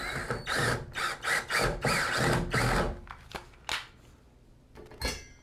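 Cordless drill-driver driving screws through a grab bar's mounting flange into wall anchors in a tiled wall, run in short uneven trigger bursts. It is followed by a few clicks and a quieter pause, then a steady motor whine near the end as the next screw is started.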